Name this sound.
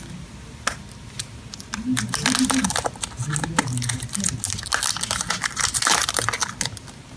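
foil wrapper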